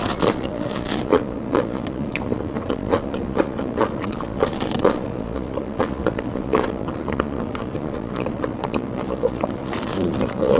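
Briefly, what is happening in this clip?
A person eating curry and rice by hand close to the microphone: steady wet chewing and mouth clicks, with a few louder bites standing out.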